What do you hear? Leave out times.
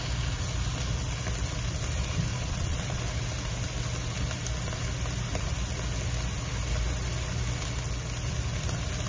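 Shredded trumpet mushroom taco filling frying in a skillet, a steady sizzle dotted with fine crackles.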